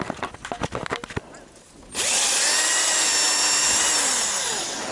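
Cordless drill-driver with a socket spinning out a loosened bolt of an automatic transmission oil pan. A few light clicks and taps come first, then the drill runs steadily for about three seconds, its whine dropping in pitch as it slows near the end.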